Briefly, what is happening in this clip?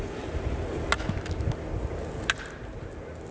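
Slalom gate poles being struck by a ski racer's body and arms as he passes through the gates.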